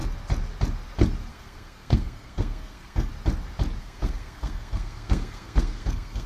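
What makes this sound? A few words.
horn button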